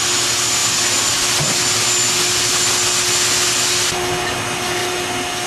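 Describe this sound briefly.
Namsung busbar punching, cutting and bending machine working on a copper busbar.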